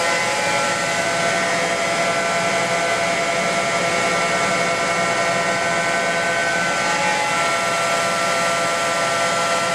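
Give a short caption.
Hankook VTC 85R CNC vertical borer's 800 mm chuck spinning on its spindle drive: a steady whine of several tones.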